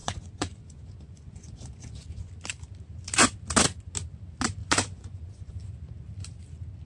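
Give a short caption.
Clear packing tape being pulled off its roll in short ripping spells, about five of them, as it is wound around a plastic-wrapped root ball.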